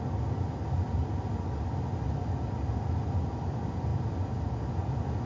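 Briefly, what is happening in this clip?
A steady low rumble that stays even throughout, with no distinct events.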